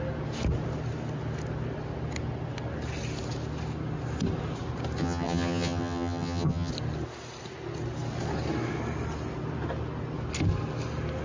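Vinyl LP records being flipped through in a crate: four short knocks as sleeves drop against the records in front, over a steady low background hum.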